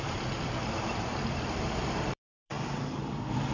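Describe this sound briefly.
Road traffic passing: a steady rumble of engines and tyres, with a few brief high squeaks.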